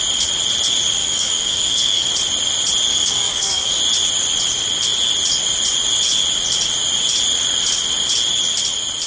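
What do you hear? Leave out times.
Chorus of crickets and other insects.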